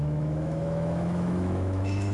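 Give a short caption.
Ginetta sports car's engine heard from inside the cabin, its pitch climbing as the car accelerates.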